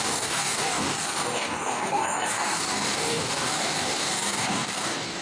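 Cordless drill running into the top edge of a structural insulated wall panel, heard as a steady, loud hiss.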